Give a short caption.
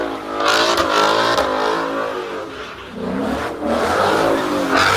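Ford Mustang V8 revving hard, over and over, as the car spins donuts. The engine pitch climbs and falls repeatedly, with a few sharp cracks along the way.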